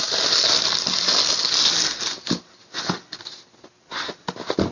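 Plastic shrink-wrap crinkling as it is pulled off a cardboard book box set, for about two and a half seconds. Then a few light taps from handling the box.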